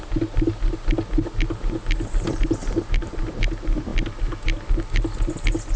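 Footsteps on tarmac, about two a second, over fast rhythmic low knocking and rattling from the plastic kayak and its camera mount jostling as the boat is moved along on foot.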